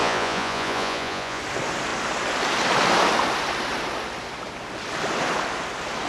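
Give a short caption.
Small waves breaking and washing up over sand at the water's edge.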